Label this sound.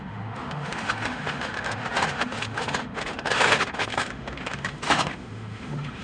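packaging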